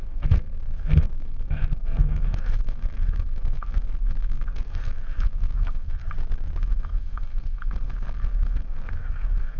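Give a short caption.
Wind buffeting an action-camera microphone: a loud, steady low rumble, with a few sharp clicks and knocks now and then.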